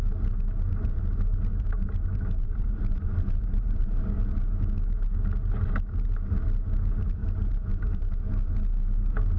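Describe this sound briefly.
Doorless off-road vehicle driving steadily along a rough dirt track: a constant low rumble of engine and tyres on gravel, with a few small clicks and rattles scattered through.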